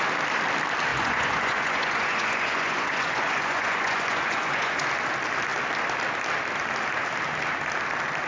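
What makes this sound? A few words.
applause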